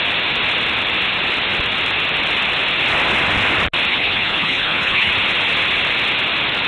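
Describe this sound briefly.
Loud, steady wind rush on a motorcycle-mounted action camera's microphone at riding speed, drowning out the engine.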